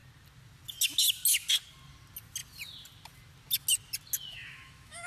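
High-pitched squeaks and sharp clicks from a golden snub-nosed monkey: a quick run of four loud clicks about a second in, scattered clicks and a couple of falling squeaks after, and a short wavering chirp near the end.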